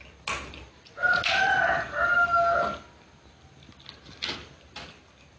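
A cat eating food from a bowl, chewing with scattered soft clicks. About a second in, a long animal call with a steady pitch, in two parts, sounds for nearly two seconds and is the loudest sound.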